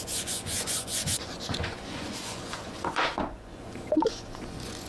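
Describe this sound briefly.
Packaging of an iPhone 15 Pro being handled: paper and cardboard rubbing and rustling in several stretches as the box comes out of its paper Apple bag and is opened.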